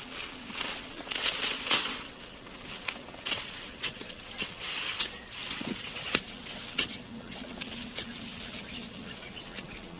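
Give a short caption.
A wooden stick digging and prodding into forest soil and leaf litter: irregular scrapes and knocks.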